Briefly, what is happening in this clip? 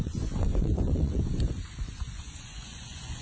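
Wind noise on the microphone.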